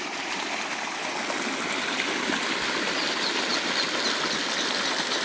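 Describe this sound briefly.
Water gushing steadily from the outlet pipe of a tractor-driven well pump and splashing into a muddy channel, in full flow.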